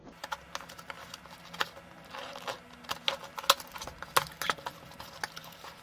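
A cardboard shipping box being cut open with a knife and its flaps pulled apart: irregular scraping, crinkling and sharp clicks of blade, tape and cardboard.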